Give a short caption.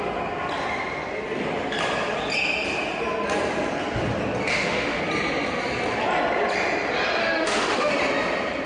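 Badminton rackets hitting a shuttlecock in rallies: sharp, irregular cracks, with thuds of players' feet on the court floor. The hits echo in a large hall over indistinct voices.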